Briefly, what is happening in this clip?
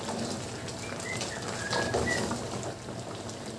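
Pork stew simmering in an aluminium wok, with a steady bubbling, and scattered clicks and scrapes from a wooden spatula stirring against the pan.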